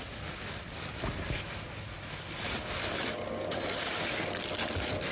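Plastic packaging rustling and crinkling as a bagged model box is pulled from a cardboard shipping carton. It grows louder in the second half and ends with a knock.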